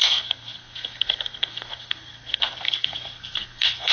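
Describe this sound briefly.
Sharp plastic clicks and knocks from a hand handling a Honeywell 8-inch table fan's grille and housing while the fan is switched off, coming in small clusters of two or three.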